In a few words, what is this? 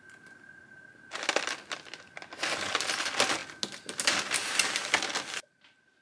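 packaging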